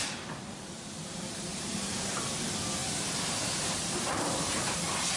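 Hissing bursts at the dies of a SMERAL LKM 4000 hot forging press, over continuous forge-shop noise. One burst comes at the very start and fades within half a second, and two more come about three and a half and four and a half seconds in.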